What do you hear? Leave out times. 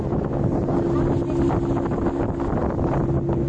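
Speedboat engine running steadily under way, holding a constant pitch, with the rush of wind and water over the moving hull.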